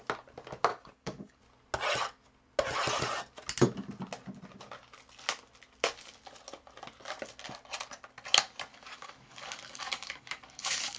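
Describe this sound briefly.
Trading-card boxes and foil-wrapped packs being handled and unpacked: irregular crinkling and tearing of foil wrap, with taps and knocks of cardboard boxes on the table.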